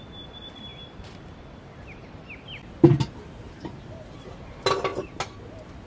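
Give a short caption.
Small birds chirping and whistling over a steady outdoor background.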